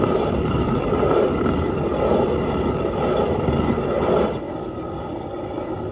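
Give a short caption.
Hand-turned stone quern (chakki) grinding roasted wheat coarsely: a continuous stone-on-stone grinding as the upper millstone is turned round by its wooden handle.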